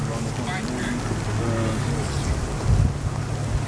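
Wind buffeting the microphone in a steady low rumble, with a stronger gust about two and a half seconds in, under faint voices of a group talking.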